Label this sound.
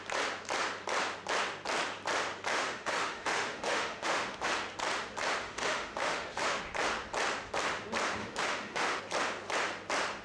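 audience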